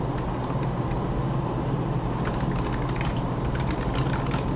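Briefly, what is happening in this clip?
Typing on a computer keyboard.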